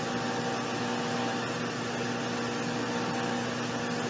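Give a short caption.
Vibrating microtome (vibratome) running, its razor blade oscillating at high speed over the tissue bath.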